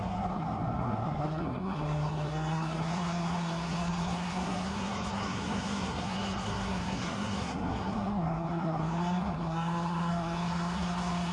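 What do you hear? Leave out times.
Pure stock dirt-track race car's engine heard from inside the cockpit at racing speed.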